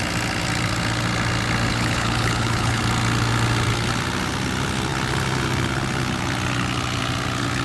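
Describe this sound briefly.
Light plane's engine and propeller running as an American Legend J-3 Cub on amphibious floats taxis on grass.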